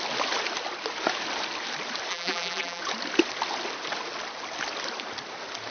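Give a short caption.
Lake water lapping and splashing among granite boulders at the shoreline.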